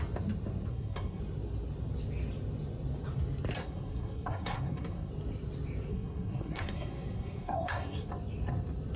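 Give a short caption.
Scattered sharp metallic clicks and clinks as a torque wrench socket is fitted onto the lug nuts of an alloy wheel and the nuts are tightened, over a low steady hum.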